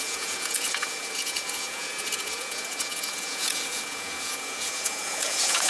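Gloved hands packing and pressing a damp, gritty cement-and-perlite mix, a faint crunching and scraping with scattered small clicks.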